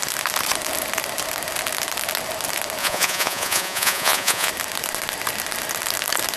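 Rain falling steadily, a dense patter of drops ticking on a tarp and the surrounding forest.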